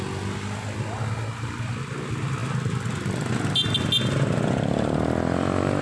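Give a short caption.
Small motorcycle engines passing on a road.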